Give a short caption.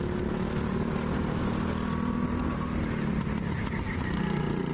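Racing kart engine running hard under way. Its pitch climbs and falls again and again as the kart speeds up and slows.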